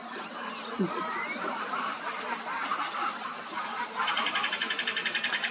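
Outdoor ambience with a few short rising bird chirps. About four seconds in comes a rapid rattle of evenly spaced pulses, about ten a second, lasting just over a second.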